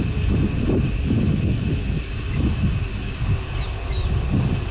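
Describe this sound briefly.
Wind rumbling on the microphone and road noise while riding a bicycle along a road: a low rumble that swells and dips irregularly.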